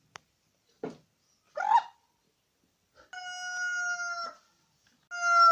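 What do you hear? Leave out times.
Chickens calling: a few short squawks.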